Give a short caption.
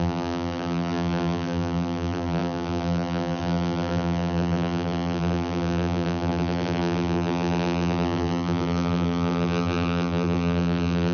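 Big engines of lifted mud bog trucks on giant tires running loudly and steadily as they drive through a muddy pit.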